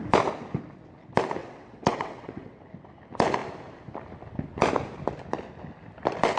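Aerial mortar-type fireworks bursting in the sky: a run of sharp booms at irregular intervals, about seven loud ones, each trailing off, with smaller pops and crackles between.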